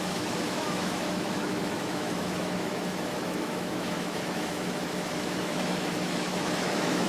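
Steady wash of surf breaking on the beach below, heard from a height, with a faint steady low hum under it.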